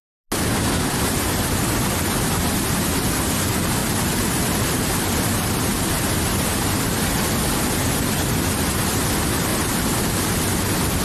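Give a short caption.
Steady rushing of a fast mountain river.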